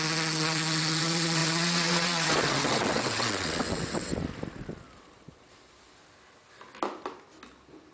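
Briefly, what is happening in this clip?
Quadrotor's electric motors and propellers running with a steady hum, heard from the camera mounted on the craft.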